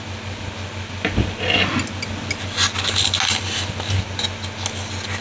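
Light clicks and taps from a circuit board with a finned metal heatsink being handled and turned over in the hands. The loudest is a quick cluster of clicks about three and a half seconds in.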